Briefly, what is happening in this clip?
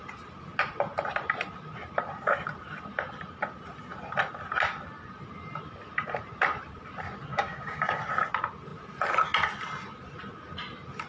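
Irregular light clicks and taps of a handmade PVC miniature truck cab being handled, its small hinged door and parts knocking.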